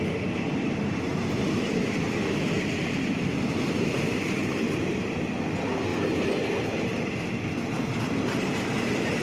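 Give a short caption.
Passenger train carriages rolling past close by, steel wheels running on the rails.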